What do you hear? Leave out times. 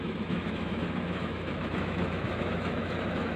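Swaraj tractor's diesel engine running steadily as the machine cuts through a standing sorghum crop.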